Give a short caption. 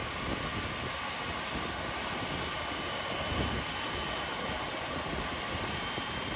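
Boeing 747-8's newly installed GEnx turbofan being started on the wing for an operational check.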